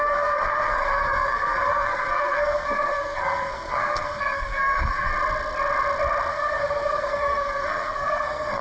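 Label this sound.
hound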